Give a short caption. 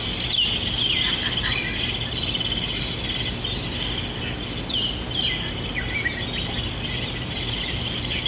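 Many birds calling together in the bush: a dense run of short chirps and quick downward-sweeping whistles over a steady high hum of insects.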